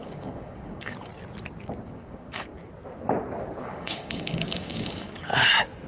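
Handling noise from a handheld phone: scattered small clicks and rustles, with a cluster of light clinks about three and a half seconds in and a short, louder rush of noise near the end.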